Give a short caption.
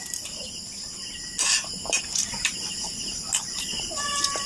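A spoon clinking and scraping on a plate, in scattered sharp clicks, while someone eats rice and chicken. Crickets chirp steadily in the background, with a few short chirps from another animal now and then.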